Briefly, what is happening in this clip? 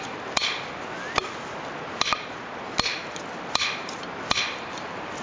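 A small metal digging tool striking stones and packed earth at the foot of a wooden post as it is tamped in.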